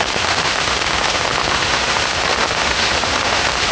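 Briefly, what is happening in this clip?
Heavy rain falling steadily on water and ground, a dense even hiss of many small drop hits.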